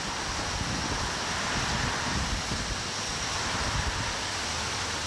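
Wind buffeting the microphone in uneven low gusts, over a steady outdoor hiss.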